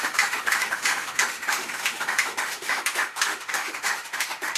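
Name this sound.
applause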